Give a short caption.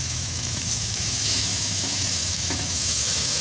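Hamburger patties sizzling on a charcoal grill, a steady hiss, with a few light clicks of metal tongs against the patties and grate.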